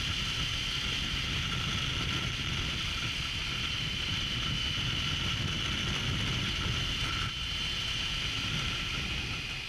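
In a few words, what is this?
motorcycle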